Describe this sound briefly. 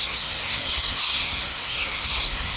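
A huge flock of rose-ringed parakeets screeching together on the ground as they feed: a dense, continuous chorus of shrill squawks with no break.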